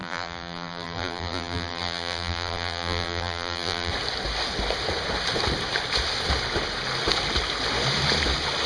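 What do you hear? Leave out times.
Pool water splashing and lapping as a swimmer swims front crawl, arm strokes and kicks making a steady run of small splashes.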